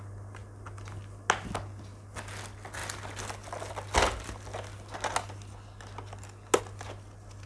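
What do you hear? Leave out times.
Plastic bag and stationery packaging rustling and crinkling as items are handled and taken out, with scattered irregular taps and clicks. A steady low hum sits underneath.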